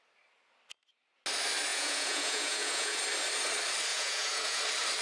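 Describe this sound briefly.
Electric die grinder running steadily under load with a high whine, grinding metal out of a Lambretta frame's engine-mount bore so an offset mount cone will sit flush.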